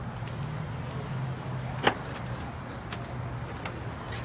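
A single sharp knock about two seconds in, over a steady low rumble.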